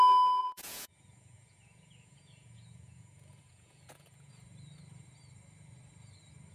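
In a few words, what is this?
test tone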